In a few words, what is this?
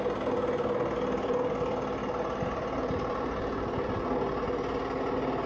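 scroll saw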